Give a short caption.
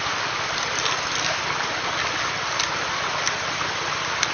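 Steady outdoor background hiss.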